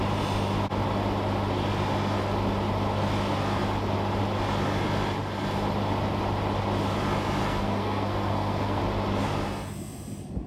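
Bench polishing motor running with a steady hum, its cloth buffing wheel spinning while green polishing compound and then a steel watch part are held against it. The sound drops to a quieter level near the end.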